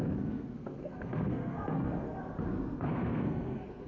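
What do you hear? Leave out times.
A basketball bouncing and thudding on a hardwood gym floor at irregular intervals, with players' and spectators' voices calling out around it.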